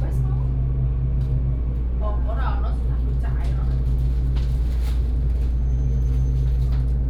花壇鄉中庄村, Changhua County - In the compartment
In a railway carriage, from Huatan Station to Dacun Station
Huatan Township, Changhua County, Taiwan, 12 May 2016, 14:05